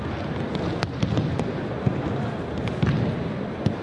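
Aikido breakfalls on tatami mats: irregular sharp slaps and thuds as practitioners from several pairs are thrown and land, a few per second, over a steady low background rumble of the hall.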